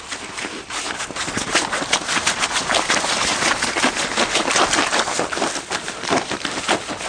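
Fresh snow crunching: a quick, irregular run of crisp crackles that grows louder about half a second in and eases off near the end.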